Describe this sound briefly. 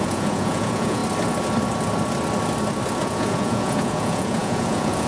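BRONTO SP-1000 oil cake crusher running, its toothed rotor turning and breaking up oilseed press cake.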